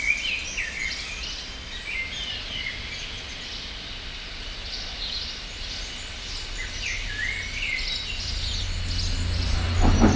An outdoor take of sound from the Eco-Industrial, Post-Capitalist colony of Calafou.
Spain, 17 April 2014